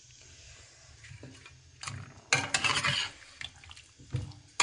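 Kitchen clatter with water splashing, heard in two short loud bouts: one about two seconds in and another near the end.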